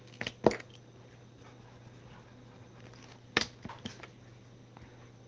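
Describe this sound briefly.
Desk handling noises from a ballpoint pen and notebooks: a handful of sharp taps and clicks.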